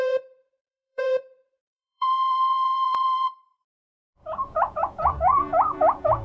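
Countdown-leader beeps: two short beeps a second apart, then one longer, higher beep. About four and a half seconds in, a guinea pig starts its 'puipui' squeaks, a quick run of short rising-and-falling chirps, about five a second.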